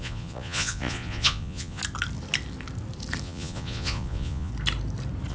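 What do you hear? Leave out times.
Two people biting and chewing battered fried chicken: many sharp, irregular crunches of crisp batter breaking, with chewing in between.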